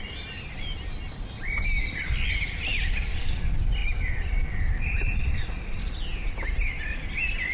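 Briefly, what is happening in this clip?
Many birds chirping and singing at once in a dense, continuous chorus of short calls.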